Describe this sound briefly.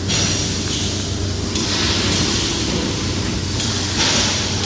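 Fiber laser tube-cutting machine at work on rectangular steel pipe: the cutting head's assist gas hisses, swelling and easing off several times, over a steady machine hum.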